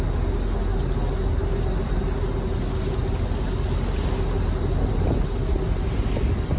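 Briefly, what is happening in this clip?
Staten Island Ferry's engines droning steadily: a constant low rumble with a held hum over it, not changing in level.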